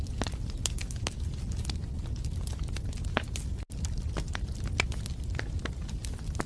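Wood fire in a fireplace crackling: irregular sharp pops and snaps over a steady low rumble. The sound drops out for an instant about three and a half seconds in.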